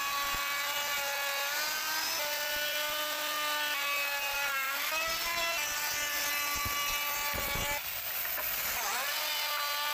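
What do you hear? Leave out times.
Handheld electric plunge router running, its motor whine dipping in pitch and climbing back again and again as the bit cuts into the wooden door frame.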